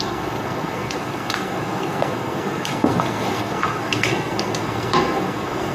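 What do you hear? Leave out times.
Hot oil of a tadka sizzling in a frying pan, with whole spices and freshly added red chilli powder frying in it, and scattered sharp crackles and pops.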